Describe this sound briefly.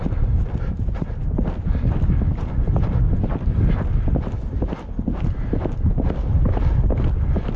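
Hoofbeats of a ridden three-year-old gelding on a dirt track, a steady run of strikes throughout.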